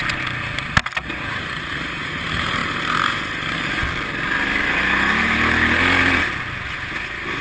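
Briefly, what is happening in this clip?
Enduro dirt bike engine running, heard from the bike itself, its revs rising and falling as it is ridden up a trail.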